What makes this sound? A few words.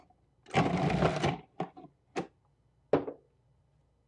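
food processor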